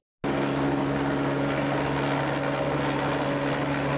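Helicopter in flight: a steady, loud rotor and engine drone with a constant low hum, starting abruptly after a brief silence.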